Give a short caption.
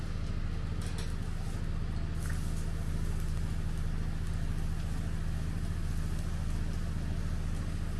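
A steady low mechanical hum with a constant low drone, and faint voices underneath.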